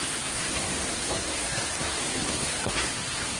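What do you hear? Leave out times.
Steady rain falling, with a few heavy single drops striking close by.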